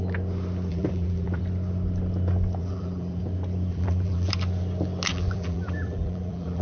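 A steady low machine hum, like an engine running at a constant speed, with a few sharp clicks, the loudest two a little past the middle.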